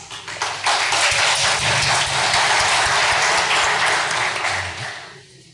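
Audience applauding: the clapping swells up about half a second in, holds steady, and dies away near the end.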